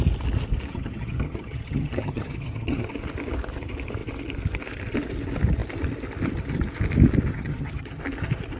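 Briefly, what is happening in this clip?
Bicycle tyres rolling over a dirt and gravel trail: a steady crackling crunch with the bike's small rattles and low rumble.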